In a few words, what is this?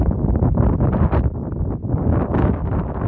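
wind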